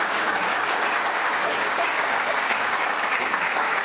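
Audience applauding: steady clapping from a roomful of people.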